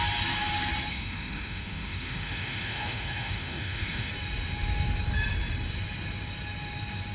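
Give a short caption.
Empty freight hopper cars rolling past on curving track.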